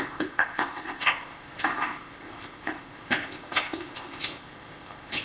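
An African grey parrot's bottle cap and beak knocking against a kitchen cabinet: a string of sharp, irregular clicks and taps, two or three a second with short pauses between.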